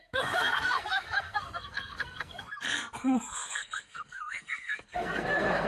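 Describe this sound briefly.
People laughing and giggling.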